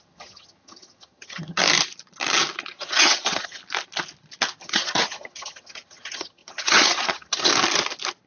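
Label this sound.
plastic wrap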